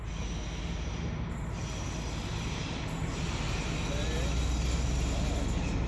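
An approaching locomotive, its steady low running hum and track noise growing gradually louder as it nears.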